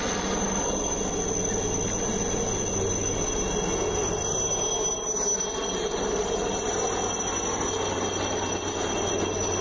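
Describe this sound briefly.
HAL Chetak (Alouette III type) helicopter flying low overhead: a steady high turbine whine over a constant rotor and engine rumble.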